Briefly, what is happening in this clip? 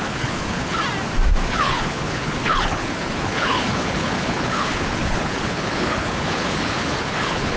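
Sea surf, a steady rush of waves.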